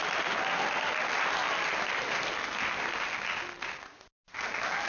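Applause: many hands clapping in a steady, dense patter that cuts out abruptly for a moment about four seconds in and then starts again.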